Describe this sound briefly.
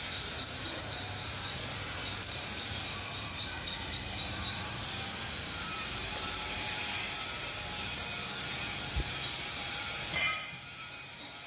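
Steady rasping machine noise of metalworking in a plough fabrication shop, with a few low knocks.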